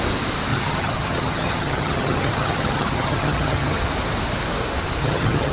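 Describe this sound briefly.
Wind buffeting the microphone with an uneven low rumble, over the wash of waves breaking on the jetty rocks below.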